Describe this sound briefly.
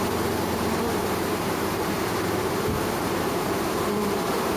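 Hundreds of honey bees buzzing in a steady, wavering hum around a crowded hive entrance.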